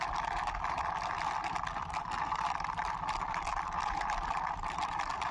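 Plastic toy dirt bike pushed along concrete, its wheels and gears giving a steady whirring with rapid fine clicking.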